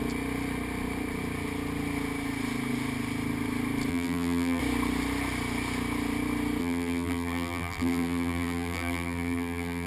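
ATV engine running steadily as the quad is ridden along a rocky creek bed. About eight seconds in, the engine note dips briefly, then picks up again a little louder.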